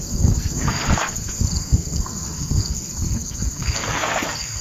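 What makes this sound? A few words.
water lapping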